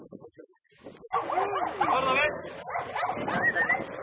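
Dogs barking and yelping in quick, overlapping bursts, starting a little over a second in, with people's voices mixed in.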